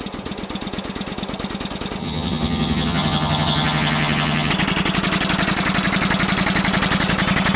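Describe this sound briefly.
A 12 hp Briggs and Stratton engine converted to run on steam, running fast with rapid, even exhaust chuffs and hissing steam.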